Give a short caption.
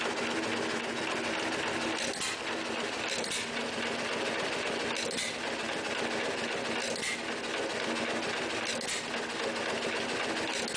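John Deere 1-1/2 hp Model E hit-and-miss stationary engine running on its governor.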